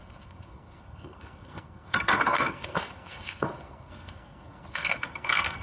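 Two short hisses from an aerosol can of WD-40, one about two seconds in and another about four and a half seconds in, each lasting under a second.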